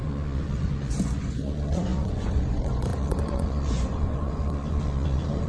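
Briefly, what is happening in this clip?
A low, steady background rumble with a few faint, scattered clicks.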